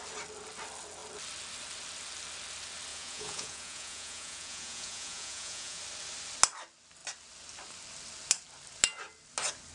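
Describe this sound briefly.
Soy sauce and mirin poured into a hot nonstick frying pan, sizzling steadily. After a cut, onions and kimchi are stirred in the bubbling sauce, with utensils clicking and scraping against the pan in quick runs of sharp taps over a soft sizzle.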